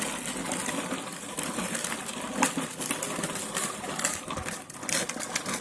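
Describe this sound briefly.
Plastic wheels of a child's pedal ride-on toy motorbike rolling over a rough dirt path: a steady rumbling rattle with many small clicks and knocks.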